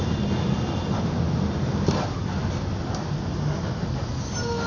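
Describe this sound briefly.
Bus engine running with road noise, heard from inside the passenger cabin.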